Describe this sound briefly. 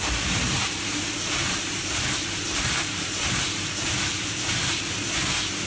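Carpet-cleaning extraction machine working through its floor wand, spraying water into the carpet and sucking it back up: a loud, steady hiss of suction, with irregular low rumbles as the wand is pushed and pulled.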